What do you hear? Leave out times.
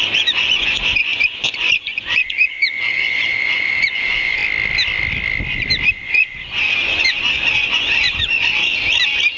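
Ospreys calling at the nest: a continuous stream of rapid, high-pitched chirps, with a few sharp knocks.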